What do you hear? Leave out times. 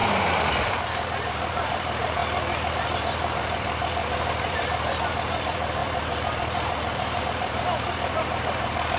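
Heavy engines of demolition-derby school buses running steadily.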